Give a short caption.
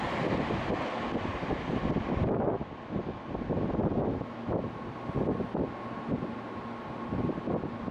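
Tobu electric commuter trains at a station platform: rumbling with a steady electric hum.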